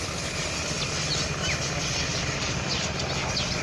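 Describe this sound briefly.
Rural outdoor ambience: small birds chirping briefly now and then over a steady low engine hum.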